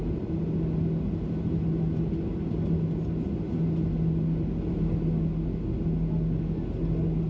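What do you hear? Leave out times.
Steady cabin noise of a jet airliner on the ground with its engines idling.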